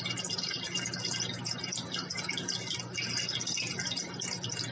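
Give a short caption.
Water falling into an aquarium, a constant fine trickling and splashing at the surface, over a steady low hum.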